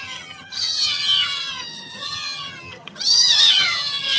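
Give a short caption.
Several young ginger and ginger-and-white cats meowing at once, their meows overlapping one after another without a break.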